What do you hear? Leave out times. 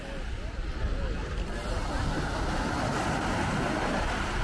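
Small waves breaking and washing up a sandy beach.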